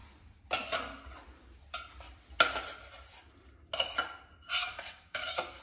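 Metal spoon scraping and knocking against a stainless-steel saucepan as cooked quinoa is spooned and tipped out into a frying pan: a string of separate clanks and scrapes with brief metallic ringing, the sharpest clank a little under two and a half seconds in.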